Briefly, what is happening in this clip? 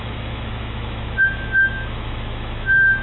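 Boston Terrier whining in thin, high, steady tones.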